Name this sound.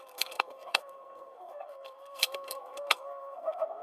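impact driver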